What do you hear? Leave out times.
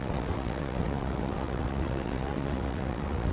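Steady outdoor background noise high above a beachfront street: wind on the microphone over the distant hum of traffic.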